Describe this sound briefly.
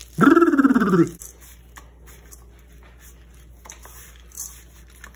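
Soft rubbing of nitrile-gloved palms rolling a ball of peanut paste over a steady low hum.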